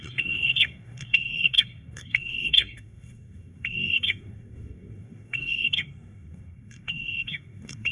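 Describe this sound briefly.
Red-headed tailorbird (prenjak kepala merah) calling.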